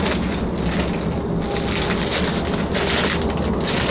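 Thin plastic bag crinkling and rustling as items are handled and pulled out of it, the crinkling getting busier after about two seconds.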